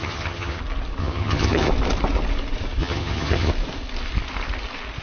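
Bicycle ridden over a rough dirt track: tyre noise with scattered clicks and rattles, under a gusty rumble of wind on the microphone.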